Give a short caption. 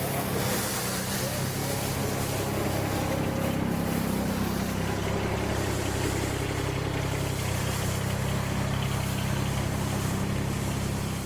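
Compact sidewalk sweeping machine running steadily with its rotating brushes turning on wet paving stones.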